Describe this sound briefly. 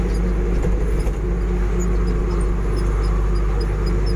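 Hino truck's diesel engine running steadily at cruise with tyre and road noise, heard inside the cab: a constant low drone.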